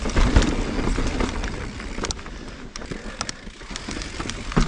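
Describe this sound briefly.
A 2021 Giant Reign Advanced Pro 29 full-suspension mountain bike riding down a rocky dirt trail: steady tyre noise over dirt and rock, with frequent rattles and knocks from the bike as it goes over bumps.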